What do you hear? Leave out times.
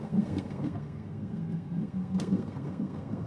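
Cabin noise of an automated electric pod car running along its concrete guideway: a steady low rolling rumble.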